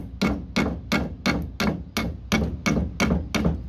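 Claw hammer striking a nail head in quick, steady blows, about three a second, driving a straightened nail down into a wooden board.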